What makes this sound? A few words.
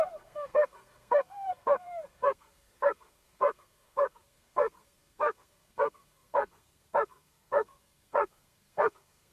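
dog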